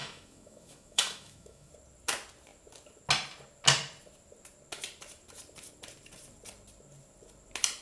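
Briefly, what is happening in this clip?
Spellcaster tarot deck being shuffled by hand: irregular card slaps and clicks.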